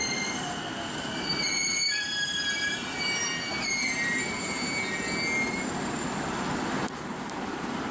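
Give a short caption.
JR East E233 series ten-car electric train pulling into the platform and braking to a stop, its wheels rumbling on the rails.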